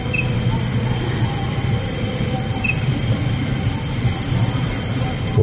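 Night insects: a steady high-pitched insect drone, with a cricket chirping in two short runs of about five chirps, about four a second.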